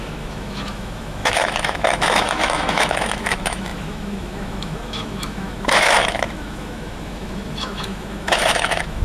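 Small metal parts clinking and rattling against a metal door-frame profile: a run of rapid clicks about a second in lasting a couple of seconds, then two shorter clusters of clinks.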